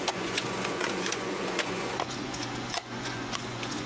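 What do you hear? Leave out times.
Metal spoon clicking and tapping against a plastic container as cubes of raw tuna are stirred, a scatter of sharp clicks over a steady low kitchen hum.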